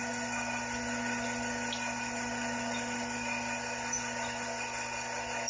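Small CNC lathe's spindle running at a steady speed, with an even motor hum and whine. A single light click about five and a half seconds in.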